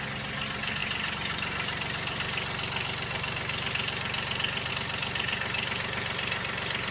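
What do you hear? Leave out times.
Kubota B8200 compact tractor's three-cylinder diesel engine running steadily at idle.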